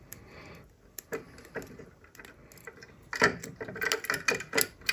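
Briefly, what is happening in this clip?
Small metallic clicks and ticks of treble hooks and split rings against the jaws of steel fishing pliers as the hooks are fitted back onto a fishing lure.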